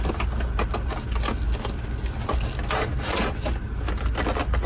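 Hard clear-plastic packaging tray clicking and crackling as it is opened and a ratchet is lifted out, in irregular sharp clicks with a louder knock about three seconds in and another at the end.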